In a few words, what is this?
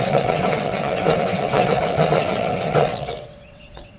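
engine starter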